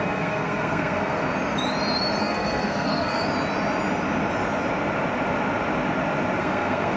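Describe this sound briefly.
Pesa Elf electric multiple unit at the platform, its onboard electrical equipment giving a steady hum with a whine of several held tones, growing gradually louder.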